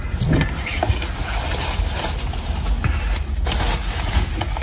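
Paper and plastic take-out food packaging being rustled and handled, with a few small clicks and crinkles.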